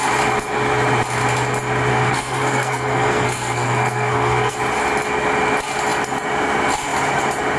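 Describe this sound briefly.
Automatic band saw blade sharpening machine running: its grinding wheel dips onto each tooth in turn as the blade is stepped along, giving an evenly repeating rhythm of grinding strokes over the steady motor.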